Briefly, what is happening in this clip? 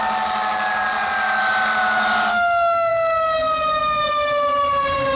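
Fire truck siren wailing.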